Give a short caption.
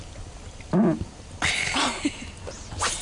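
Low rumble of wind and handling noise on the microphone.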